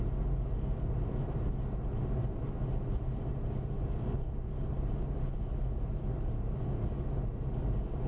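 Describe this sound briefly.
Steady drone of a car cruising at highway speed, heard inside the cabin: engine, tyre and wind noise.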